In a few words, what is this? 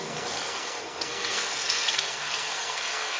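quenching steel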